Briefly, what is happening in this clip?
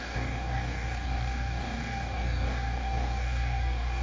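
Handheld percussion massage gun running against a person's back.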